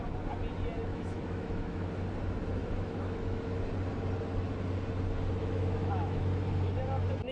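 Passenger river launch's engine running with a steady low hum, with faint voices from people aboard; the hum cuts off suddenly near the end.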